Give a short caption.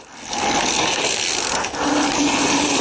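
Mountain bike riding down a rough dirt and gravel trail: tyres crunching over loose stones, with the clicking and rattling of the bike's drivetrain and frame.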